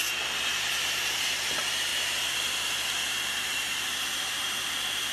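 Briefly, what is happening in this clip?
Table saw blade finishing a shallow test cut through a scrap of wood.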